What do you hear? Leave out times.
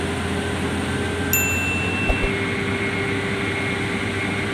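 Diesel engine of a heavy logging machine running steadily with a constant hum and drone.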